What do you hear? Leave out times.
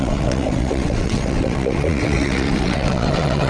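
Electric tram running close by at the platform, a steady mechanical noise.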